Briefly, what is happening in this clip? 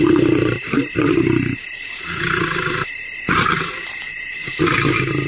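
Lioness growling and roaring.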